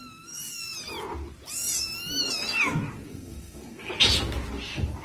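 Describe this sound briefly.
Cat meowing.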